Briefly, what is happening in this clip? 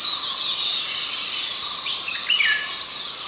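Forest ambience.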